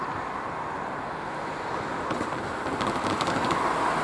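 A car approaching along the road, its tyre and engine noise growing steadily louder toward the end, over steady outdoor background noise.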